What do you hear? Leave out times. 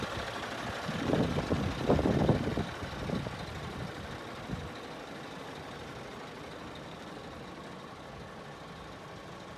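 Truck engine idling steadily.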